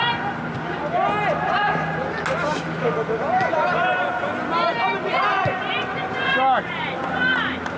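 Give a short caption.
Overlapping distant voices of players and onlookers shouting and calling across an indoor soccer field, with a few sharp knocks.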